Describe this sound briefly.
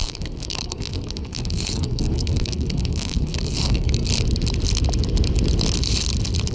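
Volcano board sliding fast down loose volcanic gravel: a continuous crunching scrape peppered with many sharp clicks of kicked-up stones, over a heavy rumble of wind buffeting the microphone.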